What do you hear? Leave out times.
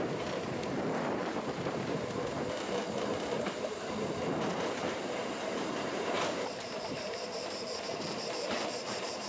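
Steel wheels of a towed vélorail (rail bike) running along the rails: a steady rolling rumble and rattle with occasional clicks.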